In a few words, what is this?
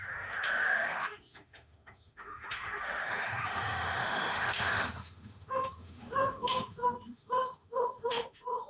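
dog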